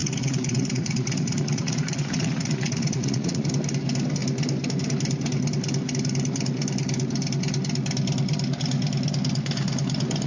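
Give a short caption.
Harley-Davidson touring motorcycle's V-twin engine idling steadily through its chrome exhaust, with an even pulsing note.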